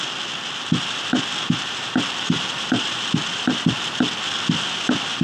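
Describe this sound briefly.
Stylus tapping and clicking on a touchscreen while a word is handwritten.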